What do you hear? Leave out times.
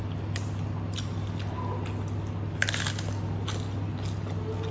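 Close-up eating sounds: chewing, with scattered small clicks and crisp crunches.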